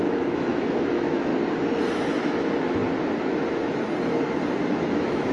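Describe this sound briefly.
Tsurumai Line subway train pulling away: steady rumbling running noise.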